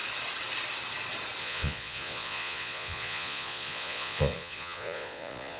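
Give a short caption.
Bathtub tap running while a metal cup is filled and its water poured over a puppy to rinse out conditioner. The rushing sound drops away and comes back several times, with a few sharp knocks.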